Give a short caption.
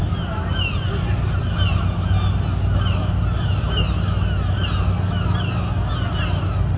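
A crowd of seabirds calling without pause, many short falling calls overlapping, over a steady low hum.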